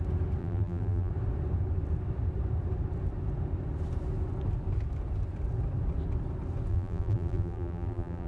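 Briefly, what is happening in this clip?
Steady low road and tyre rumble inside the cabin of a Tesla electric car cruising at about 29 mph.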